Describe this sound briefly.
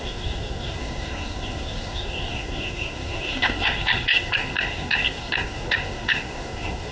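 Birds at a winter feeder.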